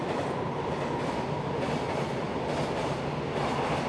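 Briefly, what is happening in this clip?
Container freight trains passing close by on an elevated line, their wheels clattering continuously over the rail joints.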